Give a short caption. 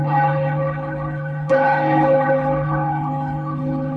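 Church bell tolling steadily.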